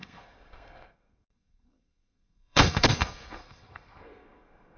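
A rifle shot about three seconds in, sharp and loud, trailing off over about a second. At the start, the tail of a shot fired just before fades out.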